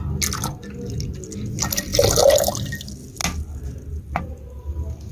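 Kombucha being poured into a glass jar of tea, with liquid splashing, loudest about two seconds in. Two sharp clicks follow in the second half.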